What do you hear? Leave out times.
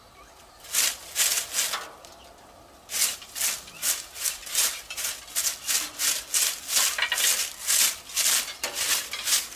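Bristle hand broom sweeping over clay roof tiles in quick repeated strokes, with short pauses early on.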